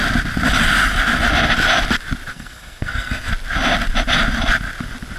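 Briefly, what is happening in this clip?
Uneven crunching and rustling from someone moving in snow, with wind buffeting the microphone.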